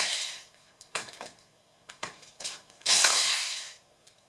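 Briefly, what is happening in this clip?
Ratcheting screwdriver clicking as it backs screws out of a laptop's plastic bottom cover.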